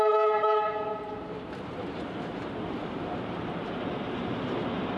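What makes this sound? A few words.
train horn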